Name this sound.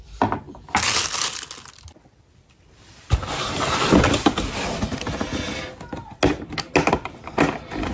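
screwdriver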